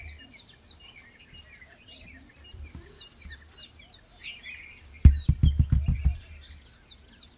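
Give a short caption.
Small birds chirping and calling continuously in many short high notes.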